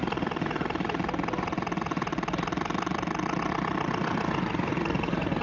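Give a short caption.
An engine running steadily at a constant speed, with a fast, even pulsing beat.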